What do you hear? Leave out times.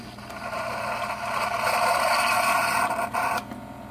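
Single-serve pod coffee maker brewing: a steady machine hum under a loud stretch of hissing and gurgling as coffee dispenses into a tumbler, with a few clicks and knocks along the way. The sound drops out briefly a few times.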